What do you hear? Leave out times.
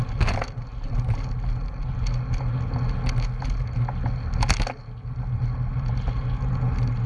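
Steady rumble of wind buffeting a bike-mounted action camera's microphone, mixed with road-bike tyre noise, while riding at race speed in a pack of cyclists. A few short sharp knocks are scattered through it.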